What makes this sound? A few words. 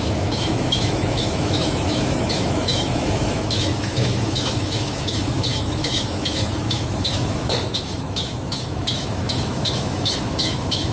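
wok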